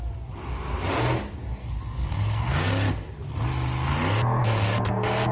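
Monster truck engine revving hard in repeated surges, its pitch climbing with each push of the throttle and falling back between, over a rough, loud roar.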